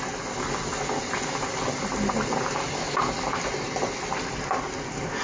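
A pot of water with carrots and broccoli boiling steadily on the stove. A wooden spoon taps against a plate twice as chopped green onions are pushed into the pot.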